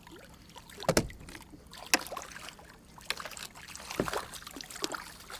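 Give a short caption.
A small hooked trout being landed and handled at the side of a small boat: a few scattered knocks and splashes over a low background hiss.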